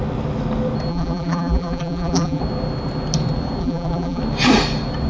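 A few faint computer mouse clicks, with a short louder puff of noise about four seconds in.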